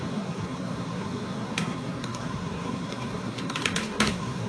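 Keystrokes on a computer terminal keyboard: a single key press, then a quick run of several presses near the end, entering an editor command. Under them runs a steady low hum.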